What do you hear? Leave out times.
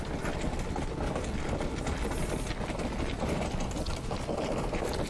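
Footsteps walking at an uneven pace, with wind rumbling on the microphone.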